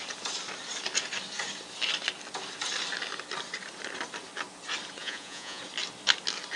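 Flat spring-steel recoil spring of an upright fencing reel being wound by hand back into its container: irregular light clicks and scrapes of metal sliding against metal.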